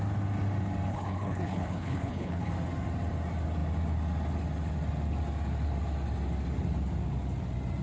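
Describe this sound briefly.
Angkot minibus engine running while under way, heard from inside the vehicle, its pitch rising and falling as the speed changes.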